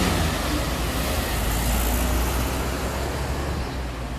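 Road traffic passing close by: a Hong Kong green minibus drives past with engine rumble and tyre noise. The sound is loudest in the first couple of seconds and eases off toward the end as it moves away.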